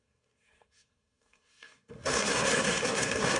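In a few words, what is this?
electric motor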